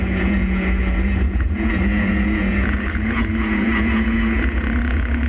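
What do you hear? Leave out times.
Renault Clio Cup race car engine heard from inside the cockpit, running at a steady high note with wind and road noise beneath.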